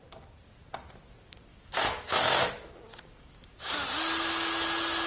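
Power drill with a 5/16 driver bit backing out a screw from a garage door opener's gear housing. There are a few light clicks of the bit being fitted, then two short bursts of the drill about one and a half seconds in, and a steady two-second run of the motor near the end.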